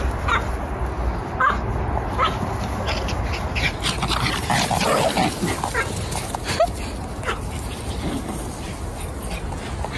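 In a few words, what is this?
dog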